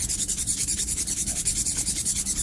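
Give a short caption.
Fast, continuous high squeaking from a drinking glass rubbed with a piece of foam (gabus), imitating the distress squeaks of a trapped bird to lure sunbirds.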